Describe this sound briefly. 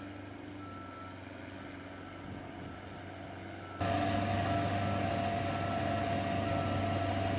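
Heavy multi-axle transporters' engines running with a steady drone, and a backup alarm beeping in an even series.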